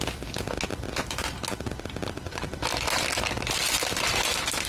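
Small clear plastic zip bags of rhinestones crinkling as they are handled. Scattered light crackles at first, growing thicker and louder about three seconds in.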